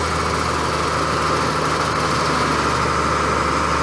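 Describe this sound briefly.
Caterpillar 3116 six-cylinder turbo diesel of a 1994 GMC TopKick truck idling steadily.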